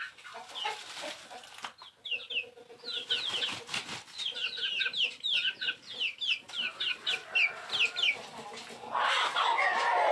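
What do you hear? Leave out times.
Bangkok game chickens clucking.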